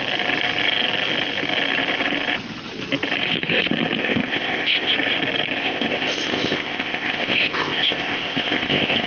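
Steady outdoor forest ambience: a continuous high hiss, with a few sharp clicks about three seconds in.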